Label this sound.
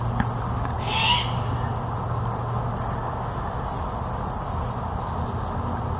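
owl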